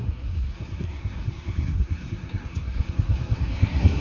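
An engine running steadily, a low rapid pulsing rumble.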